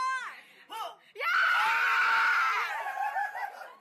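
People screaming loudly together for about a second and a half, starting a little over a second in, after a short high squeal at the start.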